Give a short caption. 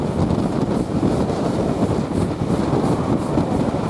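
Passenger train running steadily at speed, heard from an open coach window: a continuous rumble of wheels on the track.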